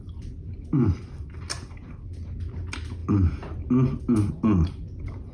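A man chewing a mouthful of white chocolate, with a few short hums and small mouth clicks: one hum about a second in, then several close together in the second half.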